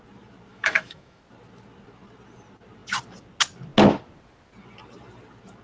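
A few short knocks and clicks from a steel rule and a wood scrap spacer being handled on a cutting mat, the loudest a thunk about four seconds in.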